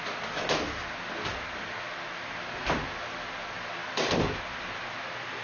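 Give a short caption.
Knocks and thuds of a climber's hands and shoes striking bolt-on holds and the plywood of a bouldering wall.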